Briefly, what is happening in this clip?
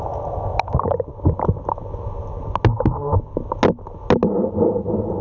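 Water heard through a waterproof action camera's microphone while it is held just under the surface: a muffled rushing.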